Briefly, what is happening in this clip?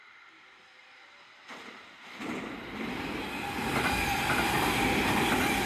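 JR West 281 series Haruka limited express running through the station at speed.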